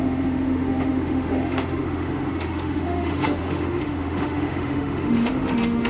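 Hitachi excavator's diesel engine running under hydraulic load while the bucket digs out an old coffee-tree stump, its drone shifting in pitch as the load changes. Several sharp metallic clanks come from the bucket and linkage working the roots.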